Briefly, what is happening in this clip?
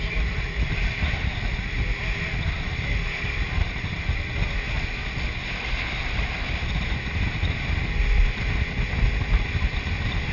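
Steady rush of wind and water on an open motorboat under way, with wind buffeting the microphone.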